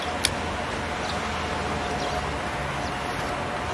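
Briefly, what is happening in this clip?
EF63 electric locomotive moving slowly through a yard: a steady low hum with a faint steady tone.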